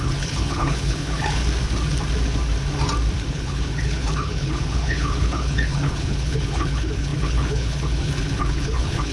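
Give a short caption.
Tractor engine running steadily under load while pulling a disc harrow through a field, with a constant low hum and scattered rattles and clicks.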